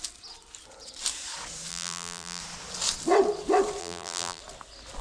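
A livestock guardian dog barks twice in quick succession, about three seconds in.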